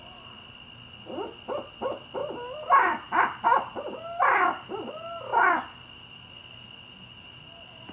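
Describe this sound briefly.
Owl hooting.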